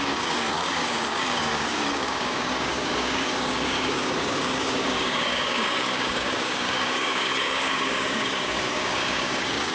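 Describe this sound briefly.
Ryobi full-crank two-stroke string trimmer engine running.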